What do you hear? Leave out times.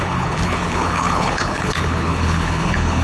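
Sharp clicks and soft crinkling from a plastic water bottle being handled and gnawed by a baby monkey.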